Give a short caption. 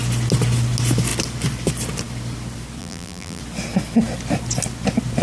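Bearded dragon scratching at and scrabbling over carpet: scattered soft scratches and clicks.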